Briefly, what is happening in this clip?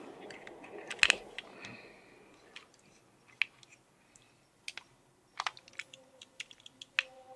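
Irregular small metallic clicks, taps and light scrapes of a Bolex pin-removal tool being fitted and worked against a bare camera mechanism plate.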